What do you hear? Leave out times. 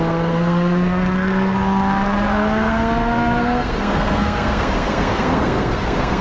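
Yamaha FZ-09's three-cylinder engine under way.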